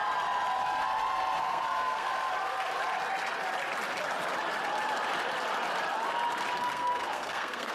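Studio audience applauding, with a few voices calling out over the clapping.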